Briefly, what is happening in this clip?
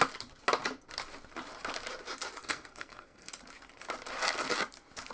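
Trading card packs in their wrappers crinkling and rustling as they are handled and lifted out of an opened cardboard hobby box, irregular, with a few sharper snaps.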